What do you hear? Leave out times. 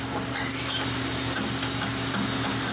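Metal clanks and knocks, spaced irregularly, as circular saw blades and a steel arbor shaft are handled and changed on a gang rip saw.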